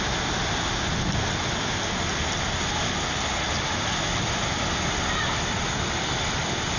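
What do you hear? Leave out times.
Floodwater rushing steadily through a narrow concrete passage, a loud even rush of water.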